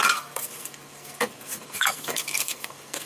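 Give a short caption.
Dishes and kitchen utensils clinking and clattering as they are handled and put away, a quick irregular run of knocks and clicks.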